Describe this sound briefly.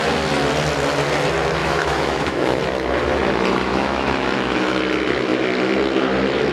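Engines of three racing quads (sport ATVs) revving hard together, their pitch rising and falling over and over as they accelerate down the straights and ease off into the bends.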